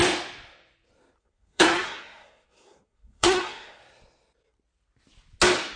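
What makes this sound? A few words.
sledgehammer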